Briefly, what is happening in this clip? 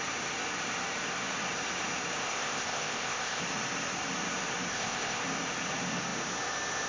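Metal lathe running and cutting a steel cam blank, with a steady whine from the spindle drive.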